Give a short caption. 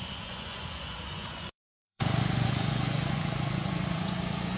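Outdoor ambience: a continuous high insect drone over a low rumble.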